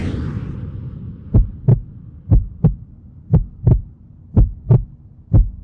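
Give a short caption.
A whooshing swell.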